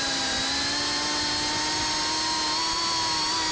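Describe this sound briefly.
FPV quadcopter's brushless motors and propellers whining, recorded on board.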